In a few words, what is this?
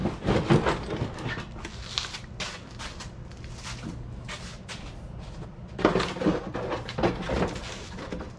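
workshop handling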